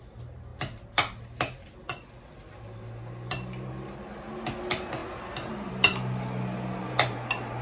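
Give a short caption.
Irregular sharp clinks against a glass mixing bowl as egg is mixed into cooked rice.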